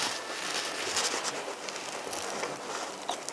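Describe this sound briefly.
Light clicks and soft rustling as clear plastic pump-valve cupping cups are handled on an oiled back.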